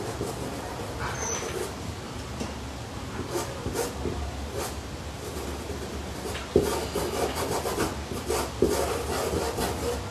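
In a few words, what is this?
paintbrush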